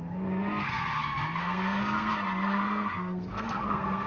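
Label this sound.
drift car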